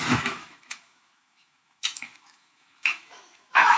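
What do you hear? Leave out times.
A person eating pancit close to the microphone.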